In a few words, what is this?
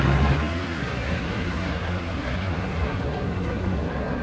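rain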